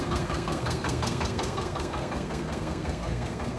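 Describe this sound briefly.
Small engine of a motorized sugarcane juice cart running with a fast, even knock.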